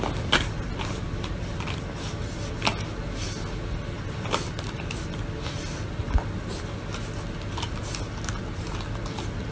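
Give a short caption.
Chow chow puppy chewing and gnawing on a small crinkly wrapper.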